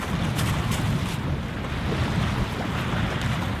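Wind rumbling on the microphone over small waves washing onto a pebble beach, a steady noise throughout.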